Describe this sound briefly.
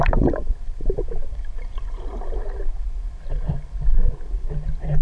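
Lake water sloshing and splashing against an action camera held at the surface.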